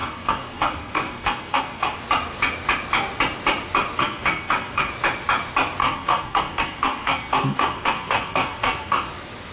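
Small metal mallet tapping a hand lettercarving chisel into flaky stone, with light even strikes about four a second as the chisel cuts along the trench of a letter. The tapping breaks off about nine seconds in and starts again near the end.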